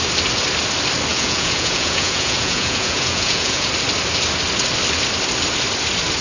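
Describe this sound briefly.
Heavy rain with hail pouring down: a steady, dense hiss of falling drops and pellets.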